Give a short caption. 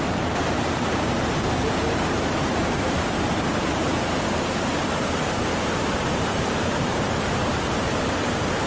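Storm-swollen creek in full flood, its fast current rushing loudly and steadily.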